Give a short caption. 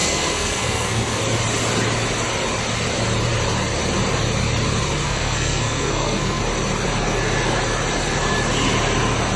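Cable-sheathing extrusion line and surrounding factory machinery running: a steady low hum with an even mechanical noise over it.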